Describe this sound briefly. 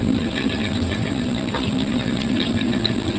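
Close-miked eating sounds: wet chewing and mouth smacking on a mouthful of stir-fried noodles, with small irregular clicks of a fork against a ceramic bowl, over a steady low hum.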